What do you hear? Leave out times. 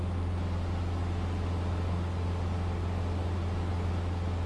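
Piston engine and propeller of a single-engine light aircraft at takeoff power, heard from inside the cabin as a loud, steady drone with a deep hum.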